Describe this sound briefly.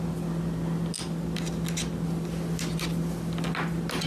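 A scatter of light clicks and taps as small miniature-kit pieces and metal tools are picked up and set down on a cutting mat.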